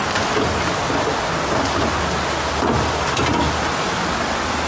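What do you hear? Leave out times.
A steady rushing hiss like rain.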